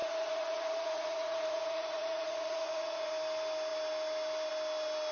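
A football commentator's long, held shout of "gol" at one steady pitch, sagging slightly near the end, over the steady noise of a stadium crowd.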